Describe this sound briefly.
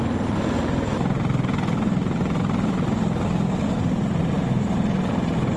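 CH-53 heavy-lift helicopter sitting on the ground with its turbines running and main and tail rotors turning: a loud, steady thrum with a thin high turbine whine above it.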